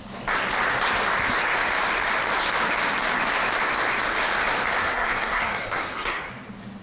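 Audience applauding, starting just under half a second in and dying away near the end.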